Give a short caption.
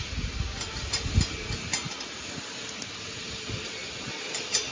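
Scattered metal clinks and scrapes of a hex key and stainless-steel hopper fittings being handled as mounting screws are tightened, over a steady background hiss.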